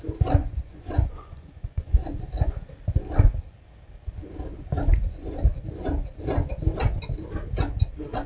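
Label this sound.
carving gouge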